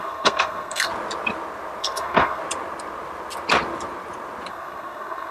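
Irregular sharp clicks and taps from handling stiff cardboard pieces and a utility knife on a wooden board, about nine in all, with two louder knocks about two and a half and three and a half seconds in.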